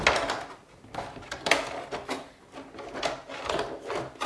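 An RC truck's plastic body shell being handled and pressed down onto its chassis: a string of irregular plastic clicks, knocks and rattles.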